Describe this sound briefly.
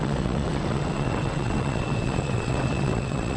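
RC airplane's motor and propeller heard from a camera mounted on the plane in flight: a steady hum with a high whine over a rush of wind.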